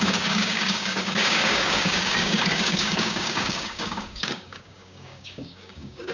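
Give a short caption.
Wet concrete poured and scraped from a bucket into the hollow cores of concrete blocks, a rough grainy rushing sound.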